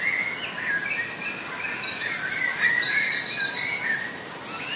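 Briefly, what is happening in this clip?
Birds chirping repeatedly in short calls.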